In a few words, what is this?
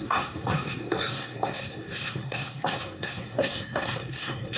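spatula scraping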